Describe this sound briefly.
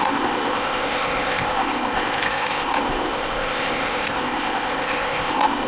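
Gould & Eberhardt metal shaper running, its drive humming steadily as the ram strokes back and forth cutting a metal block.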